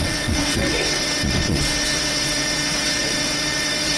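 Steady electrical mains hum, with a few soft, low thumps in the first two seconds.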